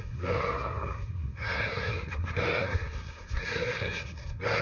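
A man breathing hard through his mouth, about one heavy breath a second, winded from hiking uphill.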